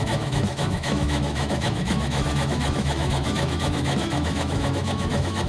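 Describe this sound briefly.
Fresh ginger root grated on a hand grater: quick, repeated rasping strokes as the root is rubbed back and forth over the grating plate.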